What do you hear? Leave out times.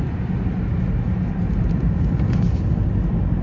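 Steady road noise inside a moving car's cabin.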